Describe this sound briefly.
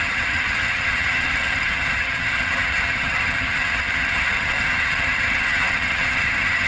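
Motorcycle riding at a steady speed, the engine running under a heavy rush of wind on the microphone.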